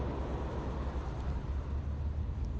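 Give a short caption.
Steady low rumble of wind on the microphone, mixed with waves washing up the beach.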